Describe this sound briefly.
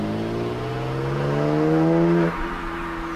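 BMW 330i's N52 straight-six with a BMW Performance exhaust and straight-piped midpipe, moving away.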